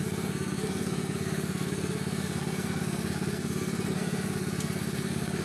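Robin small petrol engine running steadily at a constant speed, driving the pump that feeds wash water into the pool through a pipe.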